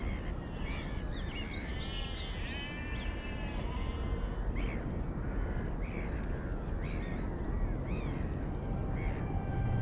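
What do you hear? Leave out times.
Many birds calling at once, short chirps and squawks scattered over a steady low rushing noise of wind and water.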